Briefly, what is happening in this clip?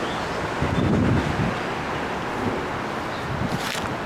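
Outdoor ambience on a sunny hilltop: a steady soft hiss of breeze through the trees and the distant city.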